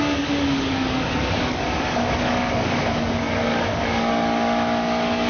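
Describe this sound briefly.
Lola T292 sports-racing car's engine heard from onboard at full speed, its note held high and climbing slowly, with brief dips several times as the driver shifts or lifts. Wind and road rush lie under the engine throughout.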